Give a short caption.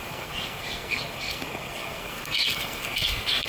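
Birds calling over a faint outdoor hush.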